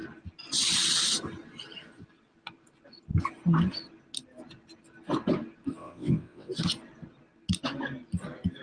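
Scattered clicks, taps and small knocks of a computer being worked, with a short loud hiss about a second in.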